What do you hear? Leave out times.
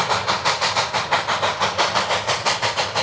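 Narrow-gauge steam locomotive working hard as it approaches, its exhaust beating in a rapid, even rhythm.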